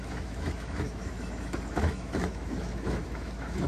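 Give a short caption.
Jaw crusher running steadily.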